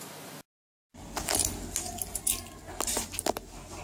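After a brief dead gap, a string of sharp clicks and light rattles of small hard objects being handled, about half a dozen over two to three seconds.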